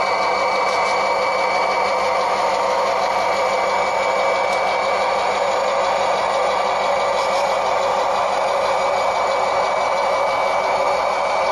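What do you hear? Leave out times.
Model train freight cars rolling along the layout track, a steady whir and rumble of small wheels on rail.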